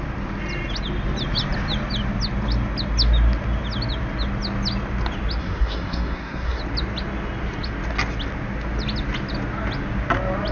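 Chickens clucking, with a steady stream of short, high-pitched peeps over a constant low hum; a dull bump about three and a half seconds in is the loudest moment.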